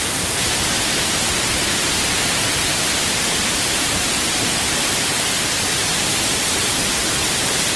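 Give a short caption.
Freefall wind rushing loudly and steadily over a skydiver's helmet-camera microphone.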